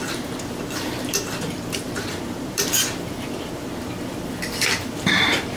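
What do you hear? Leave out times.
Steel knife and fork scraping and clinking against a china plate as a steak is cut: a scatter of short, separate clicks and scrapes.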